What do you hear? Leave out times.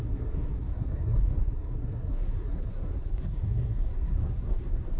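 Car driving, heard from inside the cabin.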